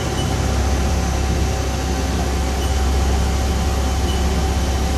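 Steady low machine hum with a thin steady whine above it, from a powered-up Haas VF-3SS CNC vertical machining center. The low hum grows a little stronger at the start.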